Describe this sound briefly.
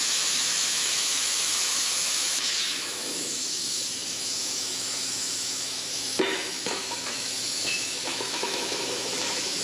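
Hypertherm Powermax600 plasma cutter cutting a round hole through quarter-inch steel plate: a loud, steady hiss of the arc and air.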